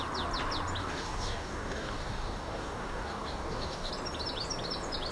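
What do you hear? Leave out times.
Songbirds singing: repeated high chirps and rapid trills from more than one bird, pausing briefly now and then, over a steady rushing background noise.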